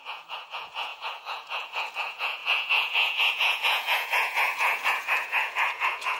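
Gauge 0 model locomotive 'Trematon Hall' and its train running past close by, with a rapid, even beat of about five pulses a second that is loudest as the engine goes by, about halfway through.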